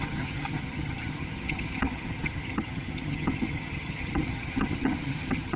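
Handling noise from a hand-held camera in a sealed case: soft, muffled knocks and clicks, coming roughly every half second to second from about two seconds in, over a low rumble.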